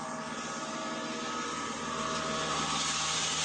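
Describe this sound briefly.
Maize crushing machine, a cutter driven by a belt from a 10 HP electric motor, running with a steady hum and whine.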